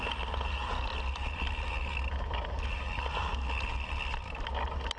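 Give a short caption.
Mountain bike rolling over a rocky dirt trail, heard from a camera worn by the rider. Wind and rolling noise on the microphone make a constant low rumble.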